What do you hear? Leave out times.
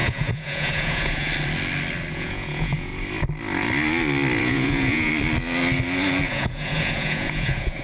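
KTM 350 SX-F single-cylinder four-stroke motocross bike at race pace, the engine revving up and down repeatedly through the throttle and gear changes over jumps and turns.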